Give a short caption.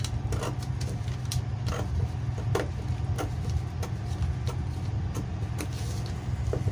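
Scissors snipping through brown pattern paper in a string of irregular, sharp cuts, over a steady low hum.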